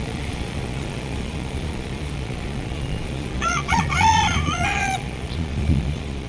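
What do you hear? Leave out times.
Rooster crowing.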